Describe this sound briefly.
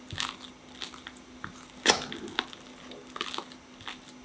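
Silicone spatula folding whipped cream into cream cheese in a glass bowl: irregular soft scrapes and squelches against the glass, about ten strokes.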